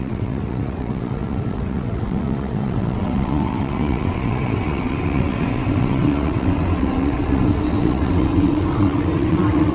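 Sydney Trains double-deck electric train pulling out of the platform, its traction motor whine slowly rising in pitch and getting louder as it picks up speed.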